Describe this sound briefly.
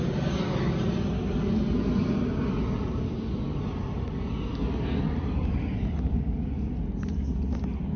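Large airplane passing overhead.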